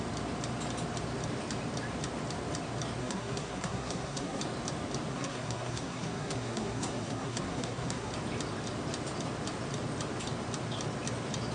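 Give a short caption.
Turbo convection oven running.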